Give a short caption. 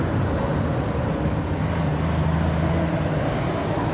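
Steady loud road traffic and street noise.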